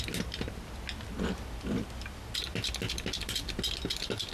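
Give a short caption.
Metal clicking and rattling from an Emerson hydraulic bottle jack being handled: its release valve is turned shut and its saddle is raised by hand up to the car's jacking point.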